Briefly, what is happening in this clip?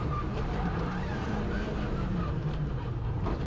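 Suzuki Swift GTi's 1.3-litre four-cylinder rally engine heard from inside the cabin, running hard down a straight.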